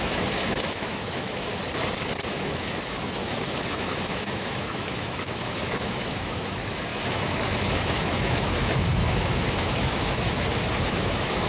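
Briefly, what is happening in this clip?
Heavy rain pouring steadily in a thunderstorm.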